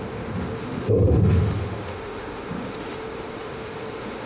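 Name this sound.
thud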